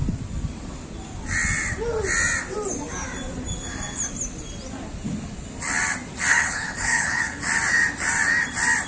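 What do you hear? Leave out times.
A crow cawing.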